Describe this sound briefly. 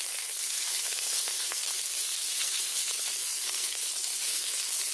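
Crab pieces and julienned ginger frying in hot oil in a stainless steel wok: a steady sizzle that grows louder as more crab goes in.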